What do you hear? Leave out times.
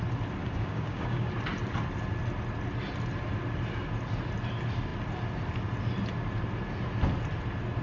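Egg frying in sausage grease in a skillet: a steady sizzle with scattered small pops.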